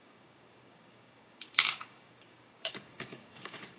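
A few sharp plastic clicks a little under two seconds in, then a run of lighter clicks and taps: a plastic cement bottle being recapped and set back into its plastic bottle holder.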